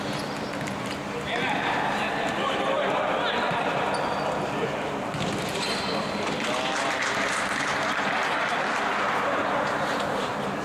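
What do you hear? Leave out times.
Futsal ball kicks and bounces echoing in a sports hall, with players shouting.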